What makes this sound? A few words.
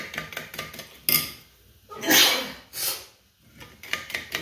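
spoon stirring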